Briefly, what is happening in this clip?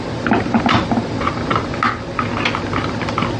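Scattered light clicks and taps of a plastic duplex electrical outlet and a screwdriver being handled and pressed into a plastic electrical box.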